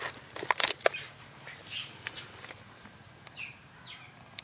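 A burst of sharp crackles and clicks, then a few short high animal calls that fall in pitch, with a last click near the end.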